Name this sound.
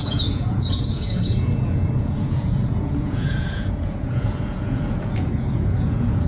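bird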